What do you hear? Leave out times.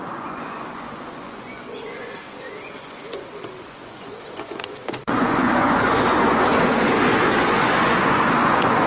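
A car passing close by, its tyre and engine noise a loud rush that rises to a peak and cuts off suddenly, in between quieter stretches of roadside background with a few faint bird calls.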